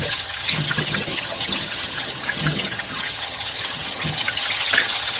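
Cassava fritters sizzling and crackling steadily in hot oil in a frying pan as they are turned over with a silicone spatula, with a faint click about four and a half seconds in.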